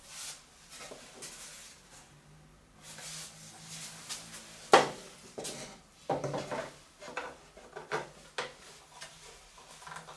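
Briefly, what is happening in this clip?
Knocks and clicks of plywood panels and plastic star knobs being handled and fitted.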